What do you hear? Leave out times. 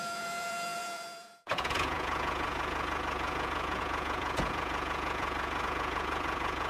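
Engine sound of a miniature DIY tractor running steadily with a fast, even pulse.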